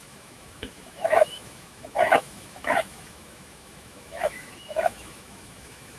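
Palette knife scraping and dabbing acrylic paint onto stretched canvas: a series of about six short, faint strokes.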